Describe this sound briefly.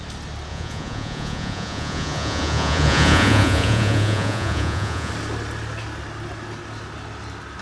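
A motor vehicle drives past close by.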